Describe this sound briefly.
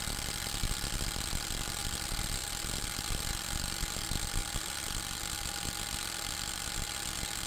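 Cordless impact wrench hammering on the rusted exhaust-elbow bolts of a Massey Ferguson tractor engine. It runs in five goes.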